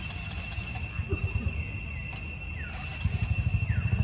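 Insects buzzing steadily at a high pitch in tropical forest, over a low, rapid throbbing that grows louder near the end.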